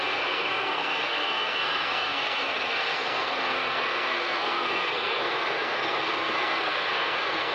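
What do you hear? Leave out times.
Boeing 787's General Electric GEnx turbofan engines running at low taxi power as the airliner rolls by: a steady jet rush with a faint high whine, with no rise to takeoff thrust.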